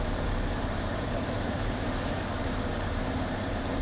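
Steady low rumbling drone with a hiss over it, unchanging, with one soft low bump about four seconds in.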